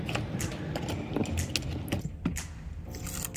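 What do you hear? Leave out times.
Irregular light clicks and taps of plastic and circuit board as a Batrium Watchmon Plus board is handled and pressed into its green plastic DIN-rail mount.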